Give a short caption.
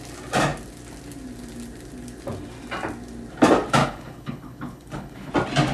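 A fork scraping and clicking against a nonstick frying pan as scrambled eggs are stirred and broken up, in bursts of quick strokes.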